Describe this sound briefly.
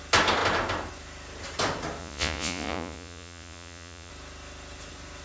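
Steel window frame clattering and knocking against the cut edges of an opening in a corrugated steel container wall as it is offered up for fit, in a few short bursts, over the steady hum of a running generator.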